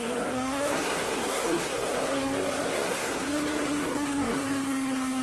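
Bajaj Pulsar RS 200's single-cylinder engine revving hard under acceleration, its pitch climbing for about half a second and then holding high and easing off slowly as the motorcycle cruises, with wind rushing over the helmet-camera microphone.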